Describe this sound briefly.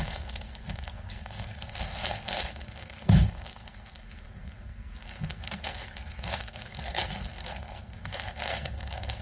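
Plastic 10x10x10 Rubik's cube being turned by hand: irregular clicks and rasps as its layers slide and snap into place.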